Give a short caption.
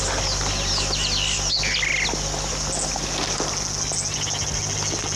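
Grassland ambience: a steady high insect buzz with scattered short bird chirps.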